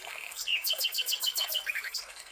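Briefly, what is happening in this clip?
Small songbirds singing in short, repeated chirping phrases over a steady trickle of running water.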